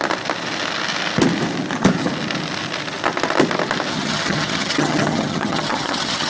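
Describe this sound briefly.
Aerial fireworks display by Pirotecnica Scarsella: shells bursting overhead in many sharp bangs, irregularly spaced, over a continuous dense crackle.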